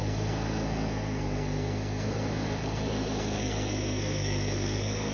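Boat's outboard motor running at a steady cruising speed, a constant low drone that does not change in pitch.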